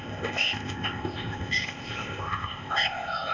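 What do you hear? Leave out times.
Cats meowing a few times in short rising-and-falling calls, among frequent short high chirps of small birds.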